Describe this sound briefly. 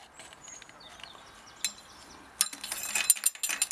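Lumps of coal clinking and rattling as they are scooped and dropped into the firebox of a 5-inch gauge miniature steam locomotive.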